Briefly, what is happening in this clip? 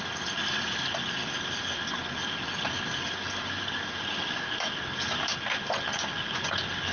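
Kitchen tap running faintly into a steel sink while plastic juicer parts are rinsed.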